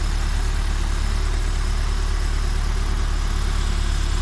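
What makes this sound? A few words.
tractor engine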